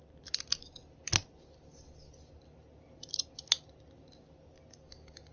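Utility knife blade shaving thin curls off a bar of soap: short bursts of crisp crackling cuts, with the loudest sharp crack about a second in and another about three and a half seconds in.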